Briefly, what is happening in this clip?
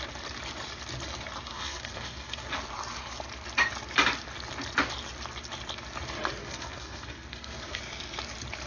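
Beef and baby corn being stirred in a pan of simmering oyster sauce.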